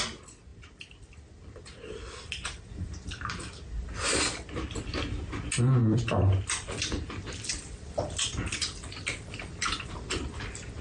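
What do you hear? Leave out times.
Eating at a table: metal chopsticks and spoons clicking and scraping against bowls, with short slurps of glass noodles.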